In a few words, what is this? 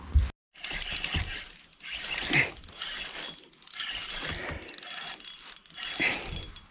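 fishing reel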